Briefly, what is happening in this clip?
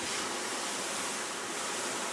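Surf breaking and washing up the beach.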